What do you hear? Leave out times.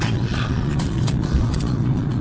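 Foil trading-card pack wrappers being torn open and crinkled, with cards handled, in scattered rustles and clicks over a steady low hum.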